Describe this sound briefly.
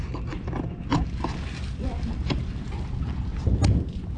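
Scattered knocks and rustles of a plastic-wrapped mattress being shoved into the cargo box of a moving truck.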